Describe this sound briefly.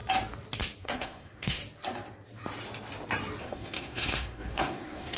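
Dried cinnamon bark snapped by hand into small pieces over a frying pan: irregular sharp cracks, and the clatter of pieces landing in the pan.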